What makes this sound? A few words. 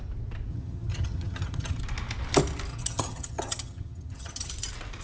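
metal jangling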